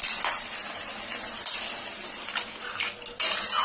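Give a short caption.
Onions and capsicum sizzling in a wok over a high gas flame as a thick sauce is poured in, with a spoon scraping and clinking against the bowl and a steel spatula knocking on the pan.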